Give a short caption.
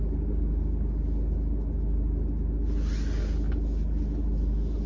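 Car engine idling, heard from inside the cabin while the car stands still: a steady low rumble.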